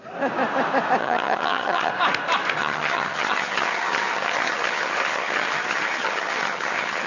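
Audience applauding, swelling in quickly in the first moment and then holding steady.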